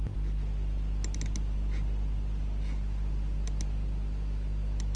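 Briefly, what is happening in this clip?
Computer mouse clicking in quick pairs, a handful of times, over a steady low electrical hum.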